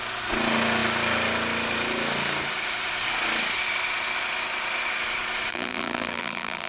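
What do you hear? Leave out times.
Milling machine running and cutting a block of annealed A2 tool steel.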